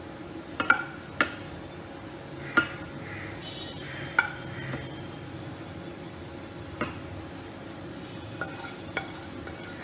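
A spatula scraping and clinking against a pan and a serving bowl as cooked pointed-gourd curry is spooned out: about eight sharp, scattered clinks over a steady low hum.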